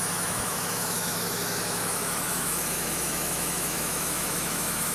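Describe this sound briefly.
Wood-Mizer LT35 bandsaw sawmill running steadily, its dull band blade sawing a kiln-dried red oak board on the resaw attachment.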